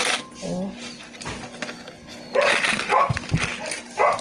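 A dog barking a few short barks, spaced over several seconds, with a faint knock or two between them.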